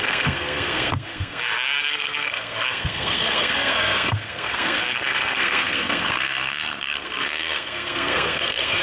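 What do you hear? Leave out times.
Several off-road dirt-bike engines revving up and down at once, pitches rising and falling over each other, as the bikes labour up a muddy, congested climb.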